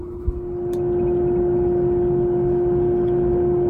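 A steady droning tone; about a second in, a second, higher tone and a faint regular pulse join it as it grows louder.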